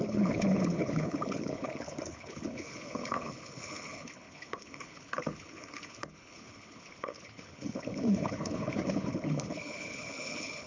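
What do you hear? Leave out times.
Scuba diver breathing through a regulator underwater.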